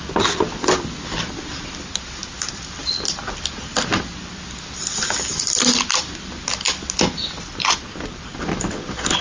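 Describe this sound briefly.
Clear hard-plastic clipper packaging being handled: scattered clicks and taps.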